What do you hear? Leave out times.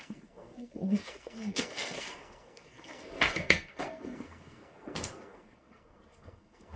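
Footsteps and scattered knocks and rustles of someone moving through a debris-strewn room, with some quiet, indistinct speech.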